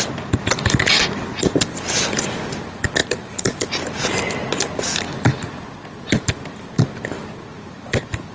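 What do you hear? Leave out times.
Typing on a laptop keyboard, faint.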